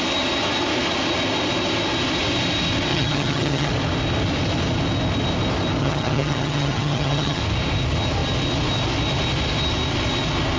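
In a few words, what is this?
jet engine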